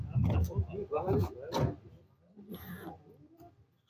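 Minivan sliding door being unlatched by its outside handle and rolled open by hand: a sharp click about half a second in, a rumble as the door runs along its track, and a second knock near two seconds in as it reaches the open stop.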